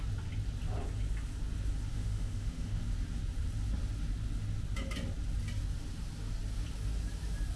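Steady low rumble of pizzeria kitchen ventilation, with a few light clinks and scrapes of the metal pizza peel and utensils.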